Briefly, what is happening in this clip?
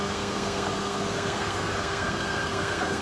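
DT3-E metro train running at speed, heard from the driver's cab: steady wheel-on-rail running noise with a constant low hum and faint whines that drift slightly in pitch.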